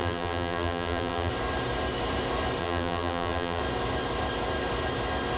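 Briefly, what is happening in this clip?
EMD SD60E diesel locomotive standing at idle, its V16 two-stroke prime mover running with a steady, even drone and a throbbing low end.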